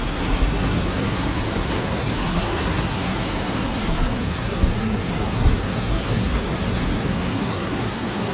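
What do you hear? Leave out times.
Steady rush of a brook's waterfall.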